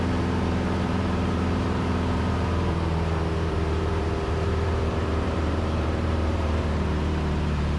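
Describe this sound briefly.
Single-engine piston airplane's engine and propeller droning steadily, heard inside the cockpit.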